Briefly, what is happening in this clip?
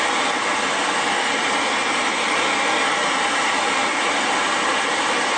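LPG brazing torch burning steadily at full flame, heating a small steel tool blank to braze on a carbide tip with copper wire as the filler.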